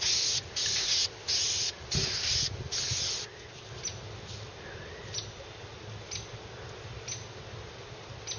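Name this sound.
spray paint can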